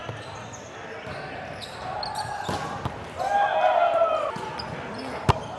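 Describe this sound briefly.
Volleyball rally in a reverberant gym.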